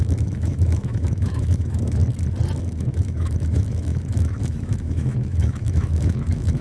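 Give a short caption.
Car driving on a dirt and gravel road, heard from inside the cabin: a steady low rumble of engine and tyres on the loose surface.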